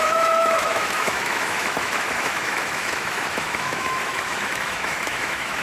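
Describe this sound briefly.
Theatre audience applauding at a curtain call.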